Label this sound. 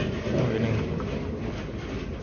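store ambience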